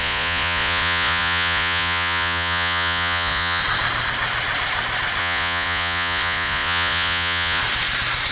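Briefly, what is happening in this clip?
LEGO two-cylinder vacuum engine running on suction from a vacuum cleaner: a steady rushing of air over a low, even mechanical hum.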